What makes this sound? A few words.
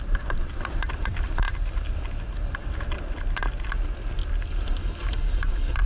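clicking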